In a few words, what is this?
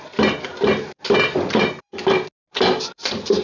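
masher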